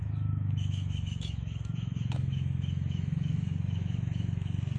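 Outdoor insect chorus: a steady, finely pulsing high-pitched chirring over a louder low steady rumble, with a short faint bird call about two seconds in.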